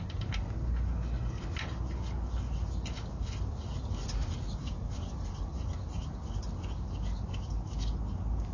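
Small scattered clicks and scrapes of a reverse light switch being screwed by hand into a Nissan Micra K12 gearbox housing and its plastic wiring plug being pushed on, with a sharper click about two seconds in and a short scraping hiss near the end.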